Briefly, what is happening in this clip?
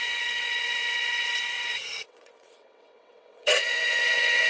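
Bandsaw running with a steady whine as its blade cuts thick wood into letter shapes.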